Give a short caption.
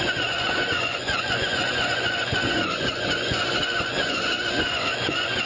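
Motor and gear whine of a scale RC Land Rover Defender 90 crawler driving over rough ground, heard from inside the body shell.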